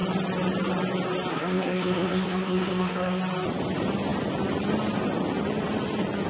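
Steady mechanical hum with a constant low tone over a hiss; its character shifts slightly about halfway through.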